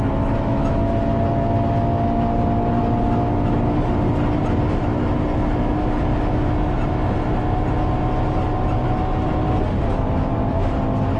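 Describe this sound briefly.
Rally car engine heard from inside the cabin, pulling hard through the gears.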